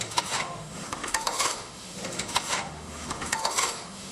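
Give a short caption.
Irregular clinking and clattering of small hard objects, like utensils or tools knocking together, with a short ring after some of the strikes.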